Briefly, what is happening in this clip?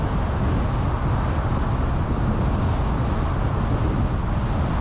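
Steady road and wind noise of a car driving, heard from a dash cam.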